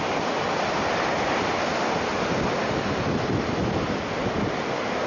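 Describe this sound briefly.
Surf: choppy waves breaking and washing in against a rock jetty and beach, a steady, unbroken rush of water.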